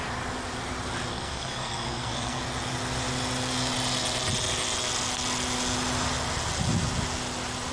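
Steady outdoor noise, with a faint low hum underneath and a hiss that swells and fades about three and a half to four and a half seconds in.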